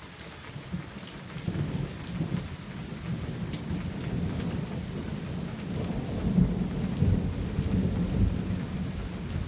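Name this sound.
thunder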